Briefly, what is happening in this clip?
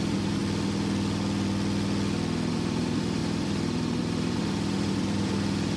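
1974 Toyota Corolla's carbureted four-cylinder engine idling steadily, running again after sitting unused for about 25 years.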